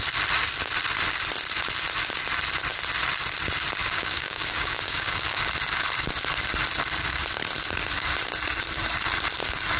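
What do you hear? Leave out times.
Stick (shielded metal arc) welding on steel: the electrode's arc crackles and sizzles steadily, with occasional sharper pops.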